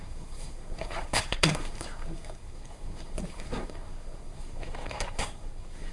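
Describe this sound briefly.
Spoon scooping sliced apple pie filling out of a bowl into a plastic gallon freezer bag: the bag crinkles in irregular spells, with scattered clicks and scrapes of the spoon against the bowl.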